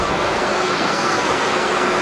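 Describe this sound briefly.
Jet airliner engines at high power as a Boeing 777 lifts off: continuous engine noise with a faint steady whine.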